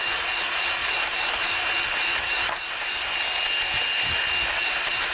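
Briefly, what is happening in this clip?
Electric hand mixer running steadily with a constant high motor whine, its beaters whipping chantilly cream with small pieces of fresh mango in a glass bowl.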